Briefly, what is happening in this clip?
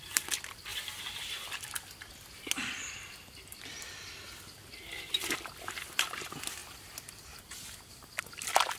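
Water sloshing and splashing in a large metal cooking pot as a ladle scoops and pours it over a crocodile lying in it, with scattered splashes and clinks at irregular intervals.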